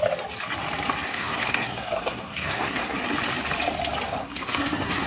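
Steady rush of water pouring from an open pipe and splashing over a rooster held under the stream and onto the concrete floor.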